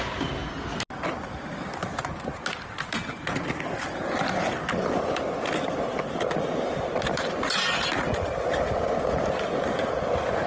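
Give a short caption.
Skateboard rolling on concrete, with repeated sharp clacks from tricks as the tail pops, the board hits ledges and the wheels land. In the later part a louder, steady rumble of wheels rolling on asphalt takes over.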